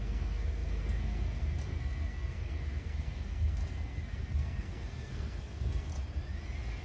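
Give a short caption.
Interior ride noise of a Scania Citywide LF CNG city bus under way: a steady low rumble from its compressed-natural-gas engine and the road.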